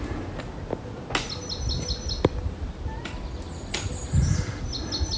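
A songbird singing a quick phrase of evenly repeated high notes, twice: about a second in and again near the end. A few sharp clicks and a soft low thump come in between.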